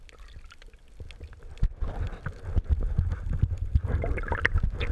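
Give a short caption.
Underwater sound picked up by a submerged camera: water gurgling and bubbling, with a low rumble and wavering tones.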